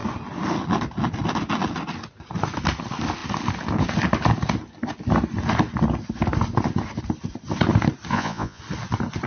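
Glossy laminated plastic reusable shopping bag being handled and turned over by hand, its stiff material crinkling and rustling in irregular crackles, with one sharper click about two and a half seconds in.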